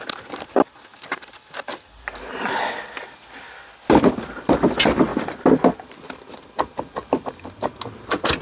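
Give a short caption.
Wooden mallet knocking again and again on the aluminium cylinder head of a 125cc motorcycle engine to shock it loose from the block, with metallic clatter as the head works free.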